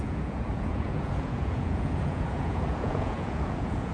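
Outdoor city ambience from a high balcony: a steady low rumble of distant traffic, with wind buffeting the microphone.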